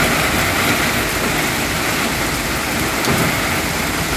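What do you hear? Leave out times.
Heavy rain falling steadily, heard from under a fabric awning, with gentle swells in intensity.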